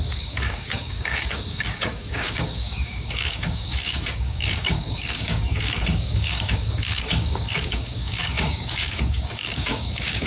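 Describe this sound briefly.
Hand ratchet wrench with a socket clicking as a bolt is turned into the tractor's rear housing. The clicks come in quick back-and-forth strokes, in short runs separated by pauses.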